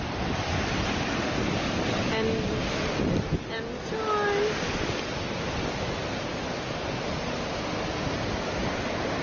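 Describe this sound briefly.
Ocean surf breaking and washing up on a sandy beach: a steady rush of noise.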